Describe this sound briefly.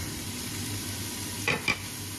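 Chopped onion, celery and garlic sizzling in hot oil in a large pot, a steady frying hiss. Now and then a utensil stirring the vegetables knocks against the pot in short clusters of sharp clacks.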